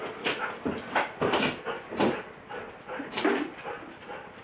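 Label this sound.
dog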